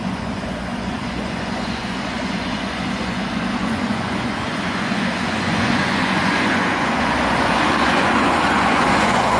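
Road traffic noise: a steady background rush with a low hum, swelling as a vehicle passes about two-thirds of the way through and then easing off.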